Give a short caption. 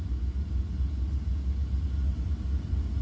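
Steady low rumble inside the cabin of a Boeing 777-300ER rolling on the ground just after landing, with spoilers still raised.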